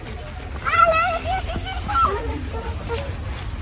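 Children's voices calling out briefly a couple of times, softer than the nearby talk, over a steady low background rumble.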